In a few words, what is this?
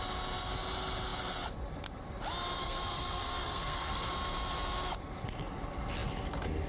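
drill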